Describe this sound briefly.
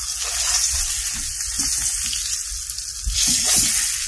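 Fish fillets sizzling as they pan-fry in olive oil and butter in a nonstick skillet, with a spatula scraping and knocking against the pan.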